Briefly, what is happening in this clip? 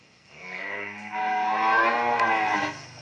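Cattle mooing: two long calls.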